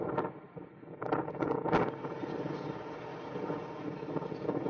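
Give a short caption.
Strong wind from a tornado buffeting the microphone in uneven gusts with sharp blasts.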